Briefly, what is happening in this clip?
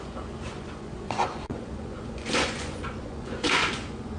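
Kitchen knife chopping nopal cactus paddles into small squares on a plastic cutting board.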